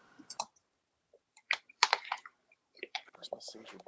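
Scattered faint clicks and taps, typical of a computer mouse and keyboard in use, with a few faint voice fragments in between.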